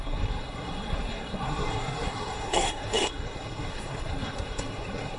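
KTM 250 Duke's single-cylinder engine running at steady speed under wind noise while riding. A vehicle horn toots twice in quick succession about two and a half seconds in.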